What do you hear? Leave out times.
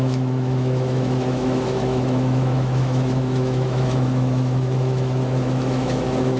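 The engine and cutting deck of a Cub Cadet Ultima ZT1 zero-turn mower running at a steady speed while it mows leaf-covered grass. The drone is loud and even.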